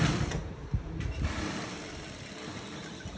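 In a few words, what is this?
sewing machine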